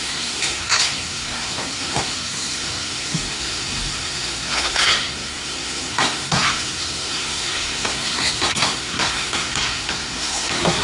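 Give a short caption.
Onions, curry leaves and ginger-garlic paste sizzling in oil in a stainless steel frying pan, with a steady hiss.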